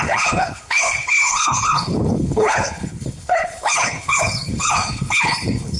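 A kelpie barking in a rapid run of short, high yaps, two or three a second, each dropping in pitch, as it snaps at a lawn sprinkler's spray in play.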